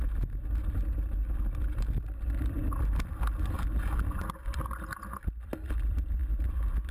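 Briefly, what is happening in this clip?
A mountain bike descending rocky dirt singletrack: steady wind rumble on the camera microphone, with constant rattles and knocks from the bike and tyres over the rough trail.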